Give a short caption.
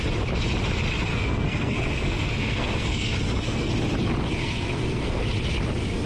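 Passenger train running at high speed: a steady, loud rumble of wheels on the rails mixed with a rush of air, with no let-up.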